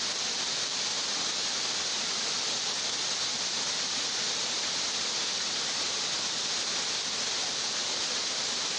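Broad waterfall dropping about 15 m off a limestone ledge into a deep pool: a steady, even rush of falling water.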